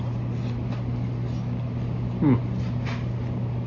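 Steady low background hum of a room appliance running throughout, with a man's short 'hmm' of approval while chewing about two and a half seconds in and a faint click a moment later.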